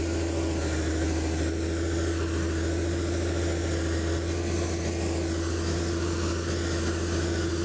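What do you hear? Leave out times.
Motor grader's diesel engine running steadily: an even, deep drone with a constant hum above it.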